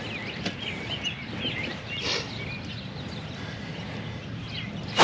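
Small birds chirping over steady low outdoor background noise, then near the end a single sharp crack of a golf club striking the ball.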